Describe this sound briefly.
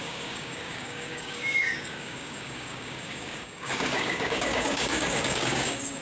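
A white Barbary dove's wings flapping as it takes off and flies.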